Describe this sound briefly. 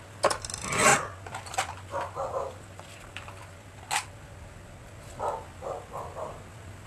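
Kraft paper and a plastic set square being handled on a paper cutter's board: irregular taps and clicks, with paper sliding and rubbing in a few louder scrapes.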